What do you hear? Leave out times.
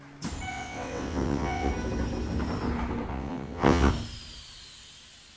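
Keisei 3000-series train's passenger doors working at a station stop.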